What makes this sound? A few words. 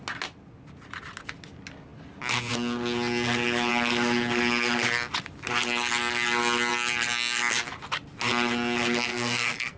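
bulk eraser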